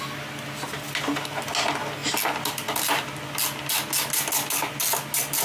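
Hand ratchet clicking as a small 10 mm retaining bolt is backed out; the clicks are scattered at first, then come quickly and fairly evenly, about four or five a second, from about halfway in.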